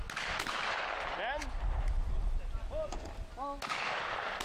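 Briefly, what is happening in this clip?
Shotgun shots fired at clay targets on a trap line.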